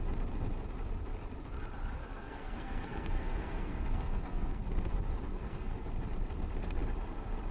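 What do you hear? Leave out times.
Traxxas X-Maxx RC monster truck driving on a gravel track, heard from a camera mounted on the truck: a steady low rumble of the tyres and chassis on gravel, with the faint whine of its brushless electric motor rising and falling.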